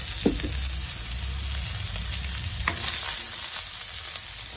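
Sliced onion, ginger and garlic sizzling in hot oil in a wok, stirred with a metal spoon that knocks against the pan a couple of times, about half a second and three seconds in.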